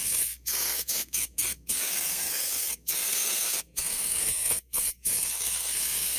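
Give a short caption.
Aerosol cleaner hissing in a run of short and longer bursts into a dump truck door lock mechanism, flushing out the built-up dirt that keeps the lock from latching.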